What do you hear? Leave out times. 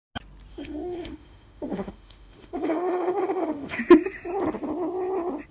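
Kitten mewing in a series of about five drawn-out calls.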